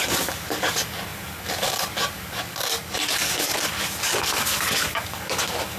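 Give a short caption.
Scissors snipping through thick grey cardstock, a run of irregular short cuts, with the stiff card rustling as it is handled and turned.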